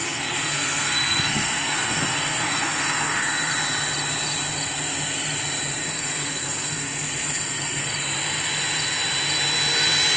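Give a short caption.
T-1A Jayhawk's twin turbofan engines running at taxi power, a steady jet whine with a thin high tone.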